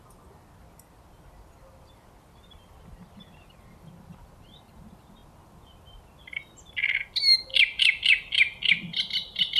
Coswig (Anhalt), Deutschland - Kliekener Aue - Vogelstimmen
Die Kliekener Aue ist ein Naturschutzgebiet in der Elbaue nahe Wittenberg - Seen, Feuchtgebiete, Wiesen, Erlenbruchwald. Man hört den Gesang eines Drosselrohrsängers im Schilf, im Hintergrund schnatternde Graugänse im Flug.
Sachsen-Anhalt, Deutschland, 29 April 2022